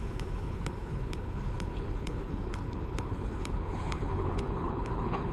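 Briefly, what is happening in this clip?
Alstom Citadis 403 tram approaching on a curve.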